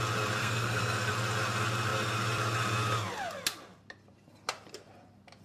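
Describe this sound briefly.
Electric stand mixer running steadily as it works a stiff dough in a steel bowl.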